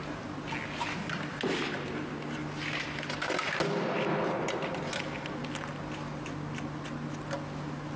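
Handling noises as cables and a metal laser power supply box are moved and fitted: scattered clicks and knocks, with a louder clatter about three and a half seconds in, over a steady low hum.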